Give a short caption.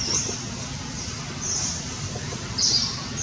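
Small birds chirping.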